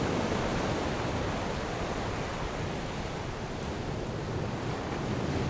Jizazalay, Ponso no Tao - sound of the waves
sound of the waves
Zoom H6 + Rode NT4